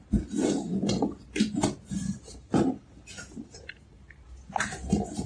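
Cardboard laptop box being handled and worked at: irregular rubbing and scraping of cardboard with a few sharp taps and knocks.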